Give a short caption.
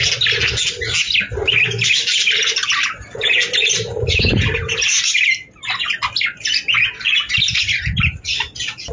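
A group of budgerigars chattering: a dense, continuous run of fast high-pitched chirps, warbles and squawks, broken by a few short pauses.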